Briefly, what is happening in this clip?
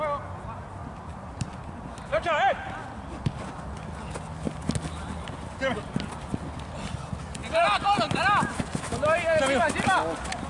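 Footballers shouting short calls to each other during play.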